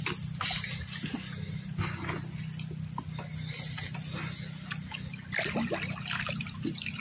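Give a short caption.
Canoe paddle strokes splashing and dripping water at irregular intervals, with a few light knocks, over a steady high-pitched insect drone.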